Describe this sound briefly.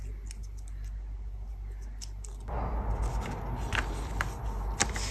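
Paper tearing and rustling as the iPad's documentation packet is unwrapped and its paper leaflets and sticker sheet are handled, with many small crisp clicks.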